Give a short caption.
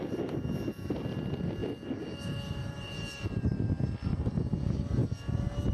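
Nitro glow engine of a T-Rex 600 radio-controlled model flying overhead, a steady high-pitched whine whose pitch wavers a little as it manoeuvres. Wind buffets the microphone underneath.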